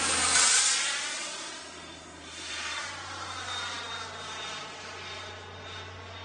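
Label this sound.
RC jet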